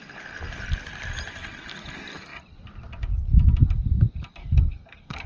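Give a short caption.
Spinning reel being cranked to retrieve the line, its gears and line roller whirring with a faint whine.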